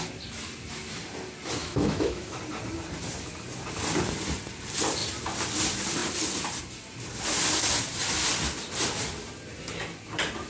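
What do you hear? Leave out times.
Plastic packing wrap crinkling and cardboard rustling as packing is lifted out of a shipping box.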